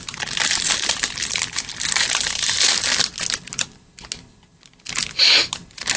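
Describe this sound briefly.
Wrapper of a pack of McVitie's digestive biscuits being crinkled and torn open by hand, an irregular crackle.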